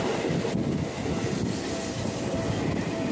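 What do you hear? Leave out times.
A Seibu Laview limited express (001 series) passing close by, a steady rush of wheels on the rails with scattered sharp clicks.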